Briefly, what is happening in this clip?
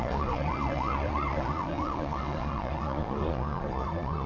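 Emergency vehicle siren in fast yelp mode.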